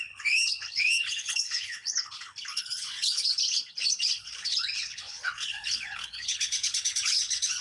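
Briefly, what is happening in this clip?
Mixed chorus of many caged songbirds and parrots in an aviary: overlapping chirps, whistles and harsh squawks.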